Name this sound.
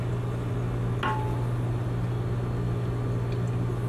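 spoon and glass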